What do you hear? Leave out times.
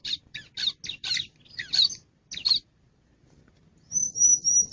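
Female bar-winged prinia (ciblek) calling.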